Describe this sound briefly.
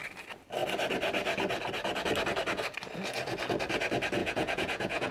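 Hand sanding on carved wood.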